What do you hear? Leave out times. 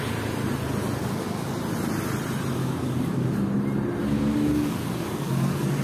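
Road traffic: a steady rush of passing vehicles.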